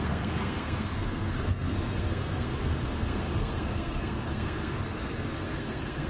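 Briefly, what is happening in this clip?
Steady engine drone and road noise heard from inside a moving car's cabin, a low hum under an even hiss of tyres and wind.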